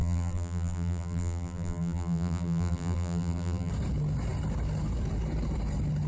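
Vehicle engine running steadily with a low drone, heard from inside the cab while driving.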